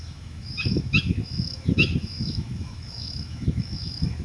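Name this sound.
insect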